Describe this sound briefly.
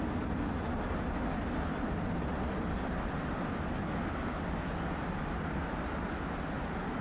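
Boeing 747-400F's four turbofan engines at take-off/climb power, a deep, steady rumble that slowly fades as the freighter climbs away.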